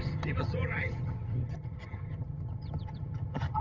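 Men's voices calling out across an open cricket field, with a louder shout near the end as the ball is bowled. A steady low hum fades out partway through, and a few faint clicks fall in between.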